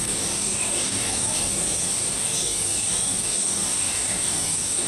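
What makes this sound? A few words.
cat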